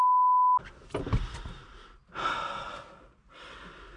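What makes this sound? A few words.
censor bleep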